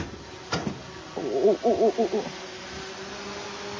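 Two short knocks, then a person's voice for about a second, over a steady background hum at a building site.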